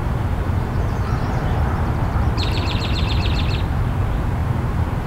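Outdoor background with a low steady rumble. A little past halfway, a small bird gives one rapid high trill of about a second.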